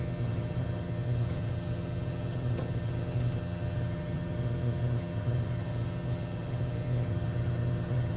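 Steady electrical mains hum with a ladder of overtones, typical of energised switchgear. A few faint taps come through as insulated screwdrivers are slotted into the pockets of a fabric tool bag.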